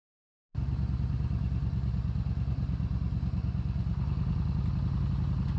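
Motorcycle engine running loud and steady close by, a low rumble with a rapid pulse; it cuts in suddenly about half a second in.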